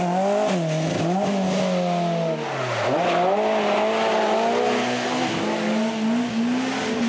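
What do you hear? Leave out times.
Rally cars, among them a BMW E30 M3, driven hard one after another past the roadside, engines revving up and falling back over and over through gear changes and braking.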